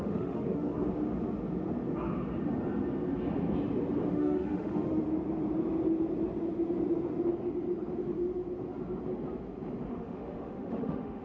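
Meitetsu red-and-white limited-express electric train running close past an underground station platform: a continuous rumble of wheels and running gear with a motor hum that rises slightly in pitch, loudest a little past halfway, then dying away.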